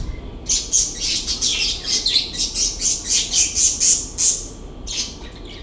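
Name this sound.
budgerigar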